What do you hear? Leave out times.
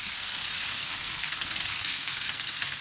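Water pouring and splashing off a turning wooden irrigation waterwheel, with a low rumble underneath.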